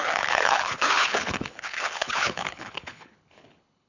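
Inflated latex modelling balloon (a 350) being twisted into a pinch twist: latex rubbing and crackling under the fingers in a dense run of small clicks. It fades out about three seconds in.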